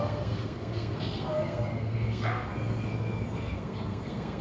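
Steady low hum, the persistent environmental 'Hum' the recordist documents, here at low intensity. Faint high chirping calls sound over it, a quick run of short repeated notes near the middle.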